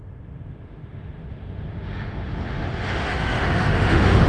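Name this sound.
rushing noise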